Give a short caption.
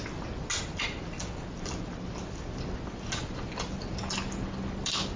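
Close-miked eating of chicken wings: sharp, irregular wet clicks and smacks of chewing and biting on the meat.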